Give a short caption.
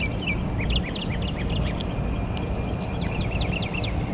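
Outdoor pond-side ambience: a steady low background rumble.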